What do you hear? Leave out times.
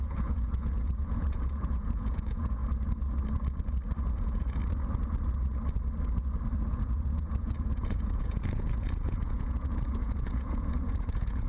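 Mountain bike riding down a rough stony track: a steady, loud low rumble of wind and tyres on gravel on the bike-mounted camera's microphone, with occasional sharp knocks from stones and the bike rattling.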